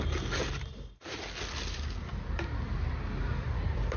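Plastic packaging crinkling as a boxed marble cutter is handled in its cardboard box. After a brief dropout comes a low steady background with two light clicks from handling the tool.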